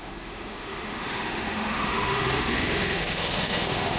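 A motor vehicle passing by: its engine grows louder to a peak about three seconds in, then fades.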